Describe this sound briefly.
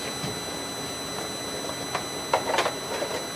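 A clear plastic cube being fitted by hand into a white cardboard box.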